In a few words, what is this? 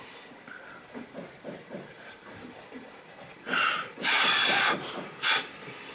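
pastel stroke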